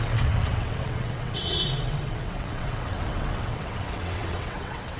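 Auto-rickshaw engine idling steadily, with a brief high-pitched tone about one and a half seconds in.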